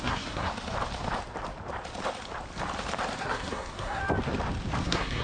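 Footsteps of a person running, about three to four strides a second, with wind rumble on the microphone. A brief high tone sounds about four seconds in.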